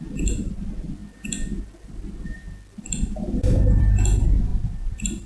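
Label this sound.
computer mouse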